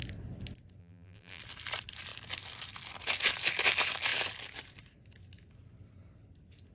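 Thin clear plastic bag crinkling and tearing as a replacement lithium-polymer battery pack is unwrapped, loudest between about two and five seconds in, then faint handling clicks.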